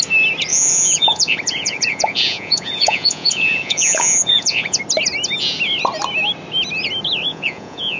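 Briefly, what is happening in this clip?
Many birds chirping and calling at once, with dense overlapping short chirps and whistles.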